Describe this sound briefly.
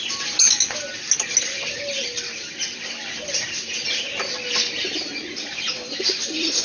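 Flock of caged lovebirds calling.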